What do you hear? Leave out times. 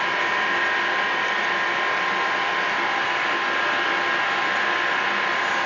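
Steady machinery hum with several fixed whining tones throughout, as in a ship's workshop.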